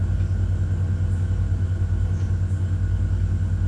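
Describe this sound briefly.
Steady low background hum with a few faint short ticks.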